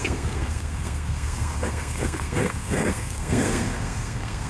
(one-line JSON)
{"title": "Yville-sur-Seine, France - Cow eating", "date": "2016-09-17 17:30:00", "description": "A cow is eating apples we give. Gradually this cow is becoming completely crazy, as it likes apples VERY much. When we went back to the travel along the Seine river, this poor cow was crying loudly !", "latitude": "49.40", "longitude": "0.87", "altitude": "9", "timezone": "Europe/Paris"}